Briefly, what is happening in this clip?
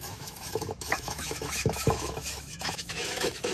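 Steel trowel scraping and clinking against a steel tile mold as cement mix is spread and smoothed into it, with frequent sharp scrapes and taps.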